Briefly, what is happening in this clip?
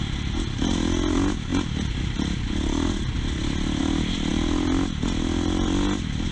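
Husqvarna FC450 dirt bike's four-stroke single-cylinder engine running under way.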